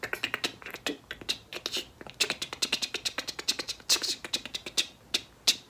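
A person making beatboxing-style mouth sounds: a quick, uneven run of tongue clicks and lip pops with short hummed bits.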